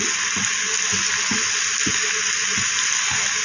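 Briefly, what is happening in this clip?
Battered cauliflower pakoras deep-frying in hot oil in a karahi: a steady sizzle with small scattered crackles and pops.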